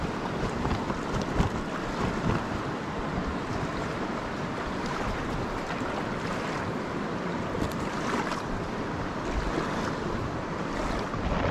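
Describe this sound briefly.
Steady rush of flowing river water.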